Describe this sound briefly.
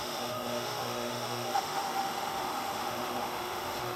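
Small bench lathe running with a steady motor whine while a carbide tool turns a brass rod.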